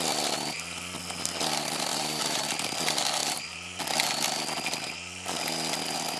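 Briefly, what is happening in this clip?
Brush cutter running, with a high whine from the spinning head.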